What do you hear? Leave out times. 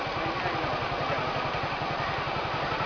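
A small engine running steadily at idle, a low, even putter.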